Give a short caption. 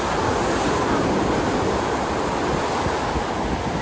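Surf breaking and washing up a sand beach.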